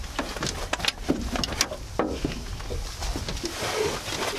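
Irregular clicks and knocks of gear being handled in an aluminum boat's deck hatch, over a steady low rumble.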